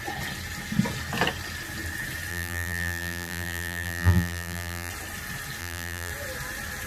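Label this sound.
water tap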